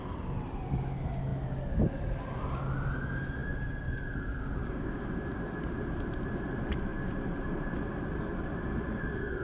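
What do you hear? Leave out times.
Emergency vehicle siren wailing, rising and falling slowly in pitch and holding at the top between sweeps.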